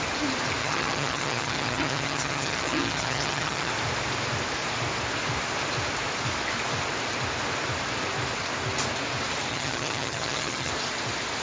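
Steady heavy rain falling on leafy garden plants, with scattered drops ticking close by.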